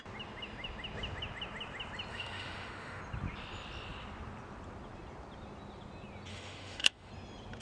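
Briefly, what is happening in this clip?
Outdoor wetland ambience.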